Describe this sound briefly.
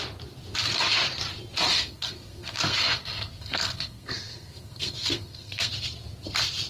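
Dry sandy soil being scooped, stirred and dropped by hand in a plastic tub.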